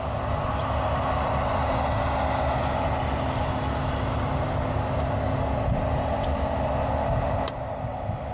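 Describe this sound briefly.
Diesel engine of a John Deere tractor running steadily as it pulls a loaded grain trailer.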